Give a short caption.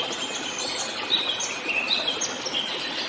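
Many small birds chirping continuously: a dense, overlapping chorus of short high calls over a faint steady hiss.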